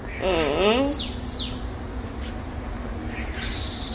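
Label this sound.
cat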